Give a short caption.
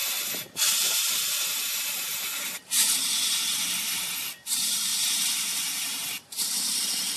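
Wood being worked on a lathe.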